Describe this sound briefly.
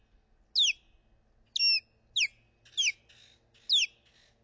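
Osprey calling.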